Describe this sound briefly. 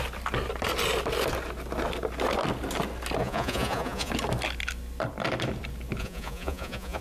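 Toy packaging of cardboard and plastic being pulled open by hand.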